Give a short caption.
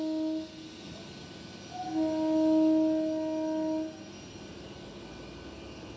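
Train horn sounding two long blasts.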